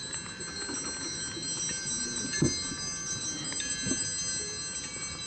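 A single sharp knock about halfway through, with a weaker tap a little later, over faint distant voices and thin, steady high ringing tones.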